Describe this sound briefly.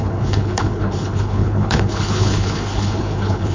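Hand stitching: needle and thread drawn through fabric in soft swishes, with a few small clicks and taps from handling the work.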